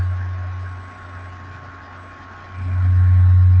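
Steady low electrical hum in the recording, sinking away about half a second in and swelling back up shortly before the end.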